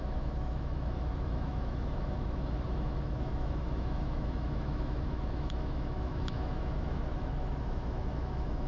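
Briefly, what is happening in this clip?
Cab interior of a semi-truck cruising at highway speed: a steady low rumble of engine and road noise, with a few faint clicks.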